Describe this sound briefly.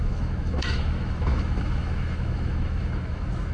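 Steady low outdoor rumble of wind on the microphone and distant city traffic.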